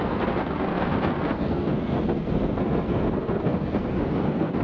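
Steady wind noise buffeting the microphone of a moving vehicle, a loud, even rushing rumble with road noise mixed in.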